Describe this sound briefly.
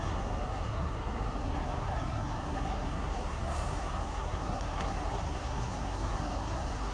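Diesel engine of heavy earthmoving machinery running steadily.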